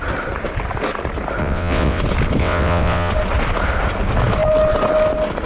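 Mountain bike rolling over a rough trail: continuous tyre noise and rattling of the bike, with a short steady squeal near the end.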